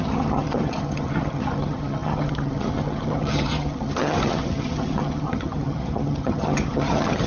WHOA! i didnt know until just now that this recording started at 11:11 !!:!!
zoomh4npro